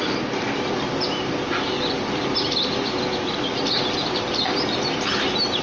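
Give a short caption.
Steady low outdoor hum with scattered short bird chirps.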